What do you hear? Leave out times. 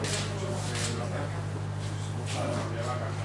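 Camera shutters clicking at irregular intervals, about fifteen sharp clicks, over a steady low electrical hum and faint murmured voices.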